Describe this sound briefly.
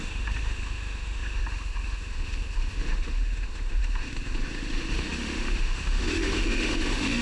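Dirt bike engine running while riding a rocky dirt track.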